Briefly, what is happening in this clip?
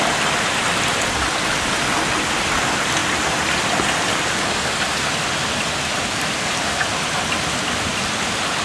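Heavy rain pouring steadily onto trees, lawn and a paved driveway: an even hiss with a few faint drop ticks.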